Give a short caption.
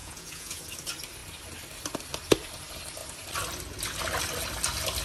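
Kitchen tap running in a steady stream into a stainless steel pot of leafy greens in a steel sink, with a few sharp knocks.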